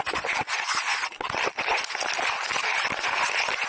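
Skis scraping over snow: a steady loud hiss with many sharp clicks and chatter, the sound of skiing downhill.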